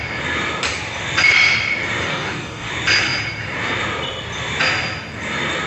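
Cable crossover machine clinking with each rep of kneeling cable chest flies: a short metallic ping from the moving weight stack and cables about every second and a half.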